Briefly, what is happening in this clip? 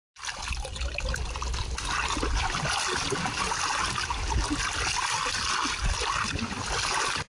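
Muddy water sloshing and trickling with many small crackles as a woven bamboo basket is worked in a shallow ditch, water draining out through the weave.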